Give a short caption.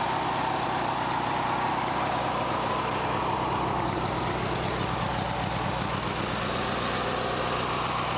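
Briggs & Stratton 16 hp opposed-twin lawn tractor engine running steadily at idle, freshly started now that a new ignition coil has cured its no-spark fault.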